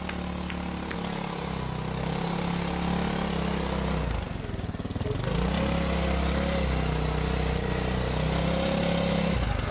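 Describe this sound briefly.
Sport go-kart buggy's engine running as it drives up the street toward the listener, growing steadily louder, its pitch rising and falling as the throttle changes.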